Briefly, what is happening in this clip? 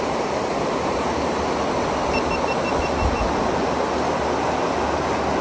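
River water running steadily past a drifting rowboat, an even rushing hiss.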